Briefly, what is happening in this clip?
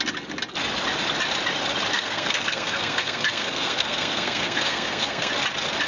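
Small engine of a child-sized ride-on tractor running steadily under load as it pulls a trailer full of dirt.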